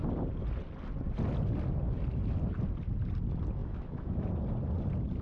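Strong wind gusting over the microphone, a loud, steady rumble that swells and dips.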